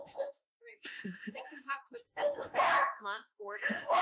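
A dog barking a few times, the loudest bark about three seconds in, over quieter talk.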